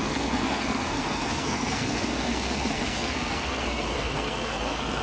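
Small stream rushing steadily over a low plank weir in a little waterfall, an even, unbroken splashing.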